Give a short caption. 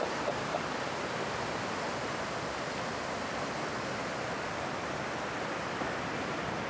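Ocean surf breaking and washing up the beach, a steady rushing hiss.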